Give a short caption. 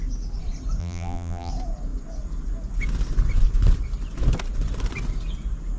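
Small birds chirping and calling at a garden bird table.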